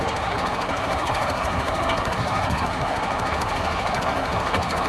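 Diesel engine of a fire-brigade crane truck running steadily while its loading crane lifts a wrecked car onto the truck bed, with a faint constant whine above the engine.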